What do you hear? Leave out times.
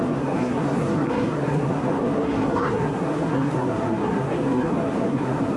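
Steady cabin noise of an Airbus A320-200 in flight, heard from inside the cabin beside the wing-mounted jet engine: an even roar with a constant low hum.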